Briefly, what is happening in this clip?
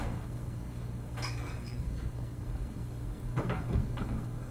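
Several scattered clinks and knocks over a steady low hum.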